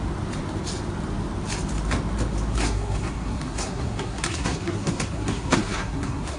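Dry fallen leaves rustling and crackling in short, irregular crackles, stirred by kittens scampering and batting a toy ball, over a low rumble.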